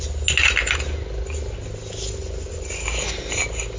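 Hueck gearbox window handle and its small metal slide piece being handled, giving a quick cluster of sharp metal clicks about half a second in, then faint clicks and rubs over a steady faint hum.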